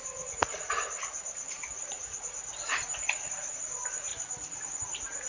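Crickets trilling steadily in a faint, fast-pulsing high chirr, with a single faint click about half a second in.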